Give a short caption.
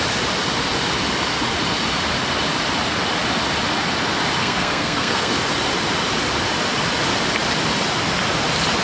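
Waterfall rushing close by: a steady, loud, even wash of falling water with no breaks.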